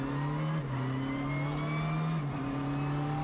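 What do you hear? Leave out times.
Rally car's engine heard from inside the cockpit, revving hard and climbing through the gears with a drop in pitch at each upshift.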